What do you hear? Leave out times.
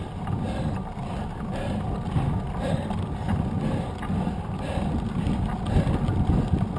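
Mountain bike riding on knobby tyres.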